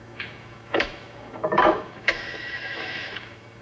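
Old telephone being readied to call the operator: a few sharp clicks as the handset is picked up and the dial is worked, then the rotary dial whirring back for about a second.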